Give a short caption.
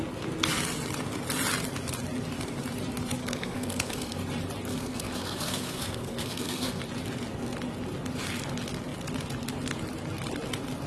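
Pot of water at a rolling boil with wontons cooking in it: steady bubbling with a few brief louder surges of hiss.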